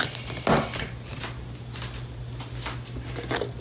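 A metal buckle on the leather closure strap of a waxed canvas knife roll being handled and unfastened. It gives one sharp click about two thirds of a second in, with a couple of lighter clicks just before it and faint rubbing of leather and canvas afterwards.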